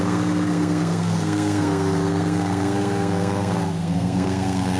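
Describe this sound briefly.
Six-wheel dump truck's diesel engine running.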